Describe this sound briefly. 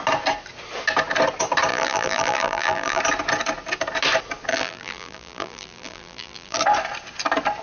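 Hand tools and metal engine parts being worked.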